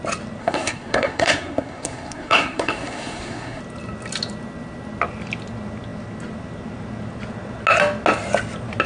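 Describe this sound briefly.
Wooden spoon knocking and scraping against a metal bowl while spooning minced chicken larb out onto a platter.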